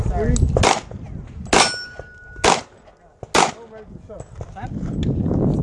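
Four pistol shots from a Glock 30 subcompact .45 ACP, evenly spaced a little under a second apart. A brief ringing tone follows the second shot.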